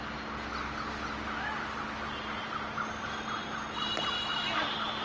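Background of steady city hum with many short chirps. About three and a half seconds in comes a single sharp crack of a baseball bat hitting a pitched ball, followed by a brief high ringing tone.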